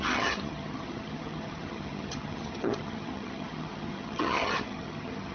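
A spoon scraping sticky no-bake cookie mixture out of a pot: two short scrapes, about half a second and four seconds in, with one sharp knock about two and a half seconds in, over a faint steady hum.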